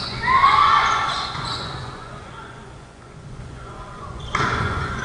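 Volleyball rally in a gymnasium: the ball is struck and bounces with an echo, and players give short shouted calls. A sharp smack comes about four and a half seconds in.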